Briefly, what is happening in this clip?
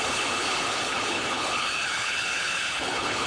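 Jet engine of a jet-powered drag car running on the strip: a steady high-pitched whine with several held tones over a dense rush.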